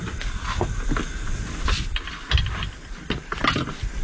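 Camp cookware and utensils being handled while rice is prepared: scattered light clicks and taps at irregular intervals.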